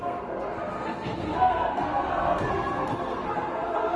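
Indistinct overlapping voices and chatter echoing in a large hall.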